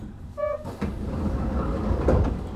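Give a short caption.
Passenger doors of a Kobe Municipal Subway 1000 series train sliding along their tracks while the train stands at a station.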